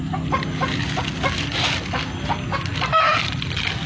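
Chickens clucking in short repeated notes, with one loud squawk about three seconds in.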